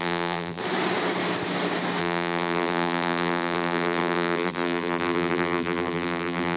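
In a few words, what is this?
car engine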